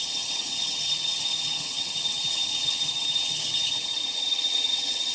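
DeWalt 20V cordless drill running steadily with a high motor whine, its old 3/8-inch bit boring into soft pumice rock. It stops abruptly near the end.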